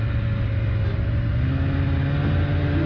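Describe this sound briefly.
Snowmobile engine running steadily as the sled travels along a trail.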